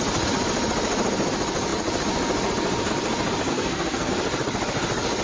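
Light turbine helicopter running on the ground with its main rotor turning: a steady engine and rotor noise with a rapid blade beat and a thin steady whine.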